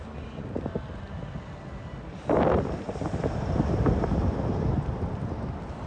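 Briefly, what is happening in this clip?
Wind buffeting the microphone of a camera riding along on a bicycle, over a rough, rumbling road and traffic noise.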